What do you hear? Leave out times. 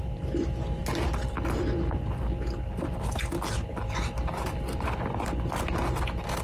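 Soft, scattered crunches of powdery freezer frost, recorded quietly, over a faint steady hum.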